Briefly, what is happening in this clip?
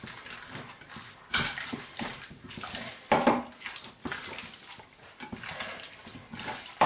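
Hands mixing and kneading raw chicken pieces in a glass bowl.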